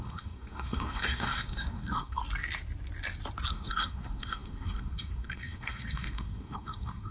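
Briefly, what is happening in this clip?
Close-up chewing and biting of crispy breaded fried chicken wings: many small crunches and mouth sounds.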